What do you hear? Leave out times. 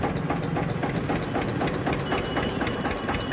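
Tractor engine sound running with a rapid, even chugging.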